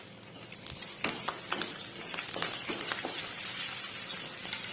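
Onions, green chillies and freshly added curry leaves sizzling in hot oil in a kadai, with a wooden spatula scraping and tapping against the pan as the tempering is stirred. The sizzle picks up about half a second in.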